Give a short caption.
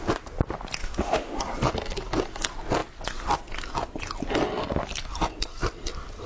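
Close-miked crunching and chewing of mouthfuls of shaved ice dusted with matcha powder, mixed with a metal spoon scraping and digging into ice in a clear pot.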